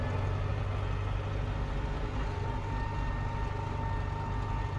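Same Argon 80 tractor's diesel engine running steadily with a deep, even rumble; a thin steady whine comes in about halfway through.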